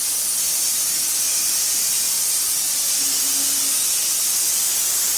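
Electric band sawmill cutting through a log: a steady, even hiss of the blade in the wood that starts abruptly a third of half a second in.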